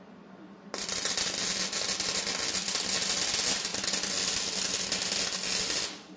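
Arc welding on steel tubing: the arc crackles and spits loudly for about five seconds, starting abruptly about a second in and cutting off near the end.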